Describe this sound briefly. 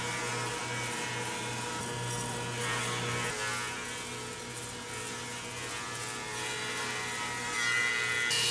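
Factory machinery on a particleboard production line running steadily: a constant hum under a hiss.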